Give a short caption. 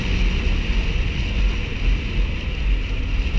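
A motorcycle being ridden, with heavy wind noise rumbling on the microphone over the engine.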